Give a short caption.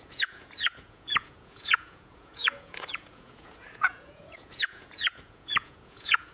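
Chicken peeping.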